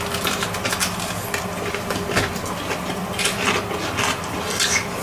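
Two people quietly chewing fried apple fritters: faint, scattered small clicks and mouth smacks over a faint low steady hum.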